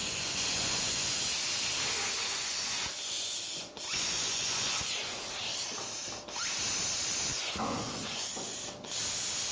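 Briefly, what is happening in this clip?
Plasma cutter cutting through sheet-metal body panel: a loud, steady hiss.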